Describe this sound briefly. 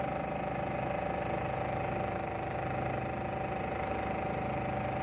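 Excavator-mounted hydraulic vibratory pile hammer running, vibrating a steel sheet pile into the ground, with the excavator's engine running.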